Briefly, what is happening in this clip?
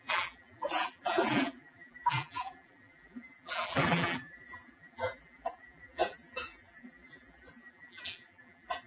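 Irregular rustling and clattering from someone handling things close to the microphone.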